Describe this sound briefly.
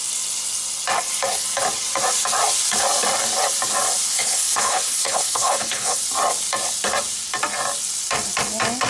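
Minced garlic sizzling in foaming melted butter in a nonstick frying pan, stirred with a spoon in quick scraping strokes.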